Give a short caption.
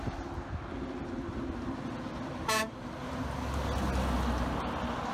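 Heavy diesel trucks, including dump trucks and a cement mixer, passing close by with a deep engine rumble and tyre noise.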